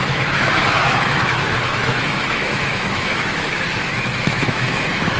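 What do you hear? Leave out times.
Model railway trains running on the layout: a steady rolling noise of wheels on track.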